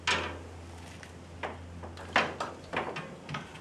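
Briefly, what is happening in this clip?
Irregular metal clanks and clicks of steel hitch parts and hand tools as a homemade rear lift is fitted to an ATV.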